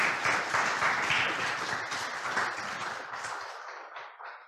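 Audience applauding, the clapping thinning out and fading over the last couple of seconds.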